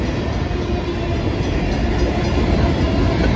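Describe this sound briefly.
Freight cars of a long CSX freight train rolling past close by, a steady loud rumble of steel wheels on the rails.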